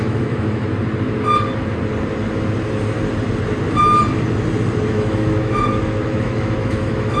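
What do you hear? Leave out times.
KONE machine-room-less traction elevator car travelling down, with a steady low running hum inside the cab.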